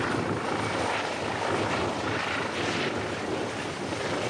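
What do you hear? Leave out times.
Eurocopter EC135T2 helicopter hovering low, its twin turboshaft engines, main rotor and Fenestron ducted tail rotor running loud and steady, with a thin, steady high-pitched whine over the rotor noise.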